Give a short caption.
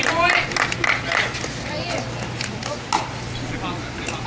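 Pickleball rally: paddles striking the plastic ball in sharp pops at irregular intervals, with brief calls from the players between shots.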